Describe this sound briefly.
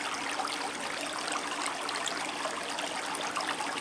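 Shallow stream running over a stony, cobbled bed: a steady babble of water with many small trickles and splashes.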